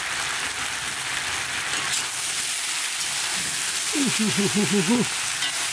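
Beef liver and vegetables sizzling in a frying pan, a steady hiss. About two-thirds of the way through, a short wavering voice-like sound rises over it for about a second.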